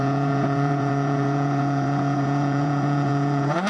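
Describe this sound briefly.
Ford Fiesta R5 rally car's turbocharged four-cylinder engine revved up and held at steady high revs with the car standing still.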